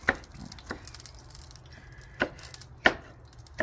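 Chef's knife dicing red bell pepper on a wooden cutting board: five sharp knocks of the blade striking the board, at uneven intervals.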